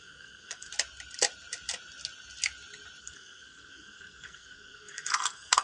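A raw egg tapped a few times against a glass bowl, then its shell cracked open with a short cluster of crunchy snaps near the end.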